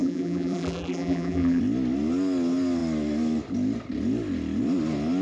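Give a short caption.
Beta X Trainer 300 dirt bike's two-stroke engine revving up and down under constant throttle changes.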